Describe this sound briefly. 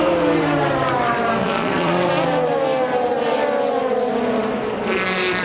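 Endurance racing cars passing one after another at full race pace, their loud engine notes overlapping and each falling in pitch as the car goes by.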